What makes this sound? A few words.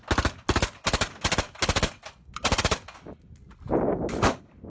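rifle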